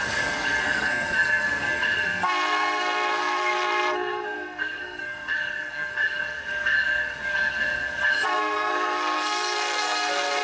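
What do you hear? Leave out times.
Amtrak passenger train's locomotive horn sounding a series of long and short blasts, the warning pattern for a grade crossing, as the train approaches and passes.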